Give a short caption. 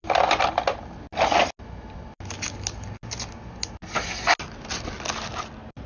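Hands rustling and crinkling packaging: tissue paper, plastic sleeves and shredded paper filler.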